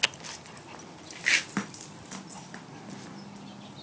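A dachshund gives one short, high cry about one and a half seconds in, after a couple of sharp clicks at the start. A faint steady hum comes in near the end.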